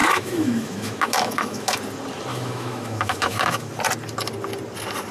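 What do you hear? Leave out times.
Handling of a metal combination square and plastic spring clamps on a small wooden box: scattered clicks and taps.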